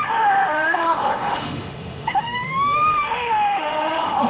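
A dog whining: several long, high, wavering whines, one after another.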